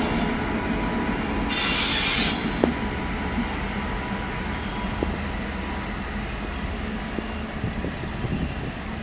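A WAP7 electric locomotive running light engine over the tracks, its wheels squealing loudly for under a second about one and a half seconds in. A few sharp clacks over rail joints follow, and the steady running noise fades as it moves away.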